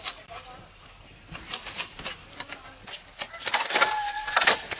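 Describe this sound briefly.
Machete blade chopping and shaving along bamboo strips as they are trimmed and split: many sharp, irregular knocks and scrapes, coming in quick clusters.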